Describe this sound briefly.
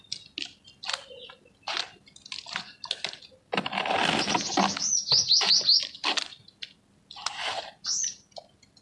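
Wet squelching, slapping and sloshing of hands kneading and pulling apart soaked red dirt in a basin of thick muddy water, in irregular short bursts with one sharp wet click.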